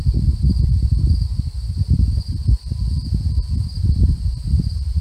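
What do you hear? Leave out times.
Wind gusting on the microphone as an uneven low rumble, with crickets chirping in a steady high pulse.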